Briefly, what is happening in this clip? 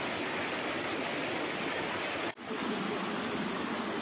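Water rushing steadily in a stream or small waterfall, a constant even rush.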